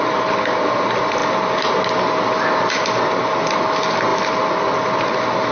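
Scattered light clicks and crinkles of a plastic-film-wrapped air mouse remote being handled as a charging cable plug is fitted to its port, over a steady background hum with a constant faint tone.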